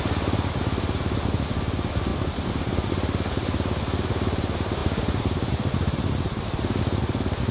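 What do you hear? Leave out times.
Steady low rumble of a motor vehicle driving.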